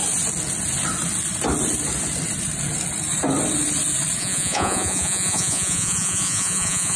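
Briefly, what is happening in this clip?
Whole quail sizzling on a gas grill: a steady hiss.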